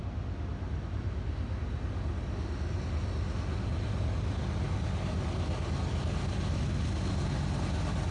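Union Pacific diesel freight locomotives approaching: a steady low engine rumble that grows gradually louder as the train draws near.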